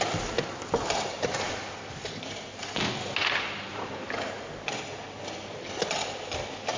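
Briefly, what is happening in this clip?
Wooden chess pieces set down on a wooden board and a chess clock's buttons pressed during a blitz game.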